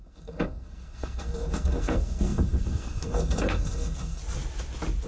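Toilet paper being pulled off a roll in a portable toilet's plastic wall dispenser: repeated rustles and knocks of paper and roll against the plastic, over a heavy low rumble.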